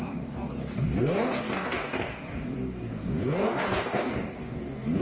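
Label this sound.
car exhaust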